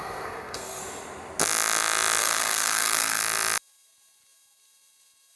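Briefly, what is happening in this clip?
TIG welding arc at about 80 amps on a fillet weld in aluminium. A softer hiss comes first.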